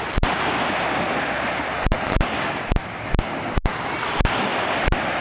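Small waves washing onto a sandy shore, a steady surf hiss. The sound cuts out briefly again and again, several times a second at moments.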